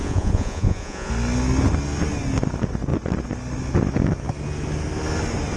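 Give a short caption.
Motorcycle engine running under the rider as the bike gets under way.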